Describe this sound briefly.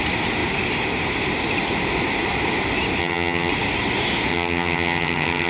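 Steady outdoor background noise.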